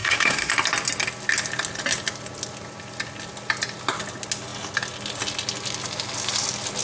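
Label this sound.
frying food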